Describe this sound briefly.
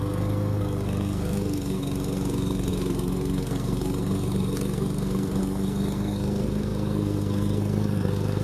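Briggs & Stratton engine on a Yard Machine push mower running at a steady speed while cutting grass. It keeps running without stalling now that its clogged carburetor has been cleaned and fresh gas put in.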